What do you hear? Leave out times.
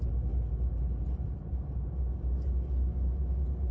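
Semi truck driving on a snow-covered road on tire chains, heard from inside the cab: a steady, loud low rumble of engine and road noise.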